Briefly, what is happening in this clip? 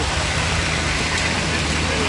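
Hailstorm: hail and rain falling steadily on the road and surroundings, with the low steady hum of an idling car engine underneath.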